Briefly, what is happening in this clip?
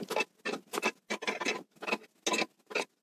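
Car scissor jack being cranked by its T-handle.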